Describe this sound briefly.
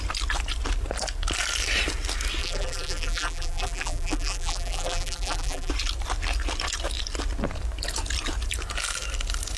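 Close-miked eating: bites and chewing of crisp fried flatbread and noodles, with many short crunches. A steady low hum runs underneath.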